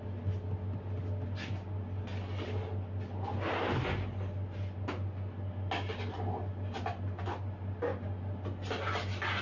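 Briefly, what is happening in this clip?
Metal palette knife smoothing whipped-cream icing on a cake turntable: soft scraping swishes with many light clicks and taps of metal on the turntable and cream bowl, over a steady low hum.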